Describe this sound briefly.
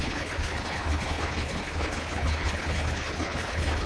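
Silk handloom weaving a Paithani saree: steady mechanical clattering and rattling of the loom's wooden beater and jacquard mechanism, with no pause.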